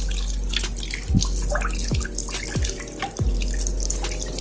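Water running from a plastic tap onto soapy hands being rubbed together, with wet splashing and dripping. Short low falling sweeps recur about once a second.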